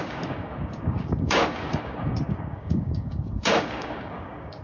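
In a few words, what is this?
pistol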